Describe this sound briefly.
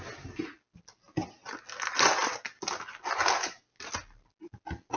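A trading-card hobby box being torn open and its foil packs pulled out: short bursts of tearing, crinkling and rustling of wrapping and cardboard.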